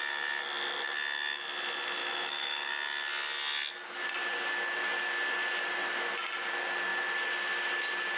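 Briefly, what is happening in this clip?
A woodworking power tool running without a break and cutting wood, with a steady motor whine under the cutting noise.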